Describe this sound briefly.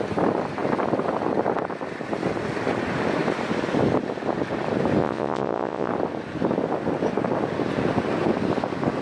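Hitachi Zaxis hydraulic excavator working under load as it digs soil and swings to load a dump truck, its diesel engine and hydraulics making a loud, steady machine noise throughout.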